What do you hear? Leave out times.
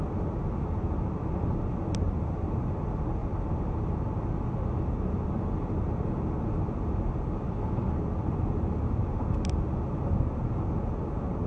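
Steady low road and tyre noise with engine hum from a car cruising on a motorway.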